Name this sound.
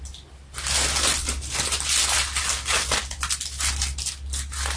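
plastic bag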